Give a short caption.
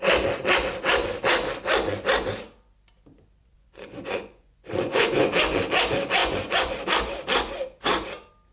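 Hand backsaw cutting into a wooden board held upright in a vise: two runs of quick, even push-and-pull strokes with a short pause between them.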